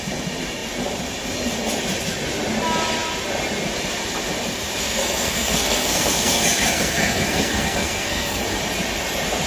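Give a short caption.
A rake of LHB passenger coaches runs past at speed: a steady rumble of wheels on rail with rhythmic clatter over the rail joints.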